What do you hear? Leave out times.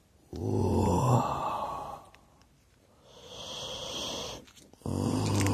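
Heavy, rasping breathing close to the microphone.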